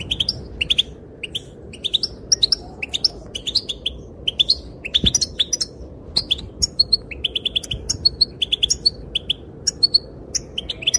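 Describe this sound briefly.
Female European goldfinch calling.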